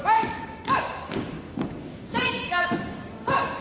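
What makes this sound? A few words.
marching footsteps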